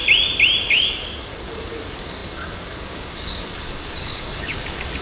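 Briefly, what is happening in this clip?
Wild songbirds singing.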